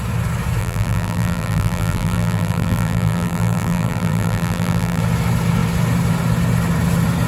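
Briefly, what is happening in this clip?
CLAAS Lexion 760 TT combine harvester working through wheat: its Caterpillar C13 diesel engine drones steadily under load along with the running of its cutting and threshing gear.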